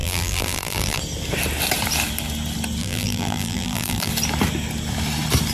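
Cassava being harvested in undergrowth: a few scattered sharp snaps and knocks among plants, over a faint steady low hum.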